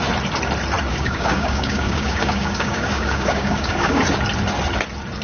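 Water running and splashing steadily over the low hum of an electric pond pump, with small plastic clicks as pump parts are handled and one sharp click about four and a half seconds in.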